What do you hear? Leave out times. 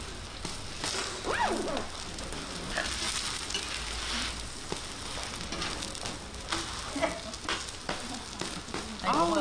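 Korean chive pancakes sizzling steadily in oil on a large round griddle.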